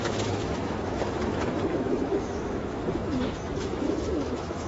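Several domestic pigeons cooing, low wavering coos overlapping one another throughout.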